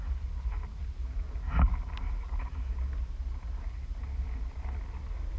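Wind buffeting the camera microphone as a low, uneven rumble, with one sharp knock about one and a half seconds in.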